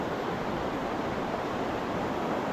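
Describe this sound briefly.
Fast river water rushing steadily over rocks in a riffle.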